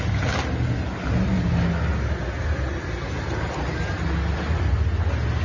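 Steady low rumble of a vehicle moving along a city street.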